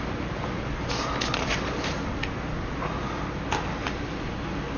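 Loose plastic Lego pieces clicking and rattling as a hand sifts through a pile of them, a quick cluster of small clicks about a second in, then a few single clicks.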